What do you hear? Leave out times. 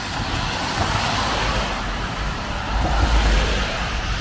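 Road traffic on rain-soaked asphalt.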